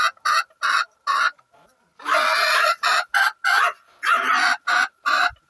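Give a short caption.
Chicken clucking.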